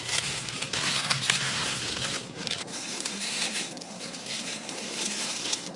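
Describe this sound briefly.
Tissue paper and crinkle-cut shredded paper filler crinkling and rustling as hands pull wrapped items out of a package.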